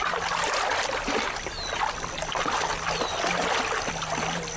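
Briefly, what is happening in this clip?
Capybara wading and rooting through shallow muddy water for water plants.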